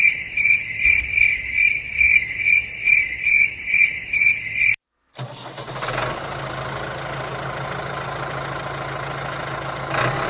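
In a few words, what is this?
toy tractor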